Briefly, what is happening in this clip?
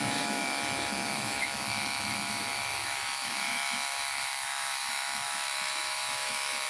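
Electric hair clipper buzzing steadily as it trims facial stubble and moustache.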